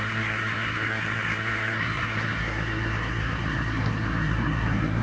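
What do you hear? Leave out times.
Steady hum of a car running, heard from inside the cabin.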